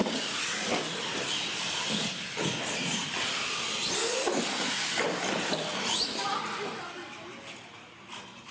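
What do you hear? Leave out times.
R/C monster trucks launching and racing on a concrete floor.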